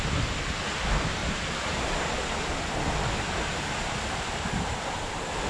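Rushing water of a storm-swollen creek, with wind gusting against the microphone in irregular low rumbles.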